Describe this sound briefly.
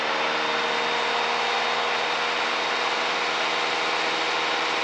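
Piper Warrior's four-cylinder Lycoming O-320 engine and propeller at takeoff power during the takeoff roll, heard inside the cockpit.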